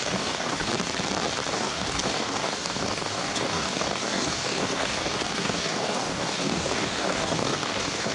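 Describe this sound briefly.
Steady, even hiss of falling rain, unbroken throughout.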